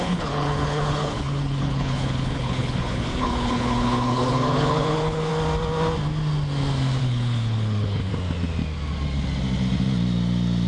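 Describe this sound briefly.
Yamaha MT-09's three-cylinder engine through an Akrapovic exhaust, pulling hard as the bike accelerates out of hairpin bends.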